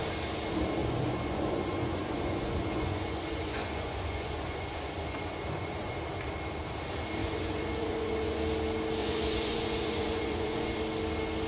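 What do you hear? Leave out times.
Large KraussMaffei injection moulding machine running: a steady mechanical din with a humming whine whose pitch shifts a few times as the machine moves through its cycle.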